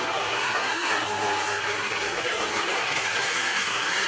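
Several Lightning Sprint race cars, each powered by a 1,000cc motorcycle engine, running at speed around a dirt oval: a steady, even engine drone.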